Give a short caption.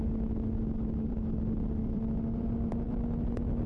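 Honda CBR600RR inline-four engine holding a steady note at highway cruise, under a heavy rush of wind and road noise, with a few faint clicks.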